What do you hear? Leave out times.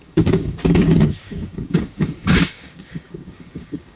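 Skateboard knocking and clacking on a concrete floor as it is handled and ridden.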